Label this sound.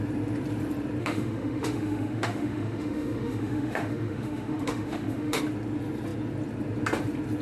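frying pan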